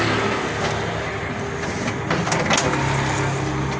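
Steady hiss from an LG slim 21-inch CRT television showing static snow, over a faint low hum, with a few sharp clicks a little past halfway.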